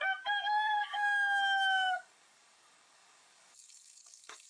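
A rooster crowing once, a cock-a-doodle-doo of a few short rising notes and a long, slowly falling last note. About three and a half seconds in, a tap starts running quietly into a sink over a frying pan, with one light knock.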